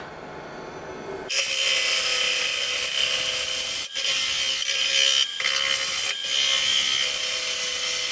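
Bowl gouge cutting the spinning rim of a very hard pecan bowl on a wood lathe: a loud, hissing scrape of shavings coming off that starts about a second in and runs on with a few brief breaks.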